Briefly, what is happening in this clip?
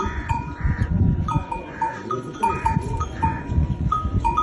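A camel browsing on a thorny tree, pulling and tearing at the twigs and leaves, with irregular rustling and knocking of the branches.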